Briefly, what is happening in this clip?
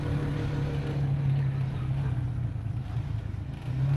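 Motorcycle engine running steadily while riding along a paver road, with wind and road noise.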